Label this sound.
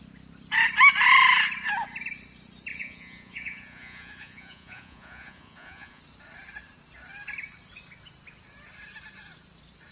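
rooster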